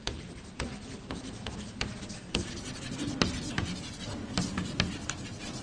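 Chalk writing on a chalkboard: quiet, irregular taps and scratchy strokes as a line of handwriting is written.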